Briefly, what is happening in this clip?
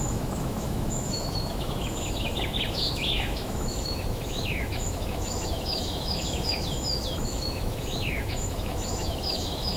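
Outdoor nature ambience: birds calling.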